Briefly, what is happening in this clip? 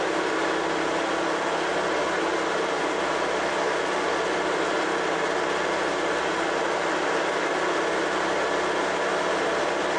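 Tractor engine running steadily under way on the road, heard close up from the tractor's own bonnet beside its upright exhaust stack: an even, unchanging drone.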